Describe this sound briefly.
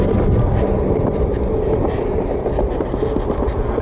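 Skateboard wheels rolling over a concrete bowl: a steady rumble that rises and eases as the board carves the walls, with a few sharp clacks scattered through it.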